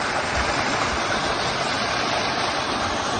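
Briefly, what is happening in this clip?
A rocky creek running steadily over small cascades: an even, unbroken hiss of water.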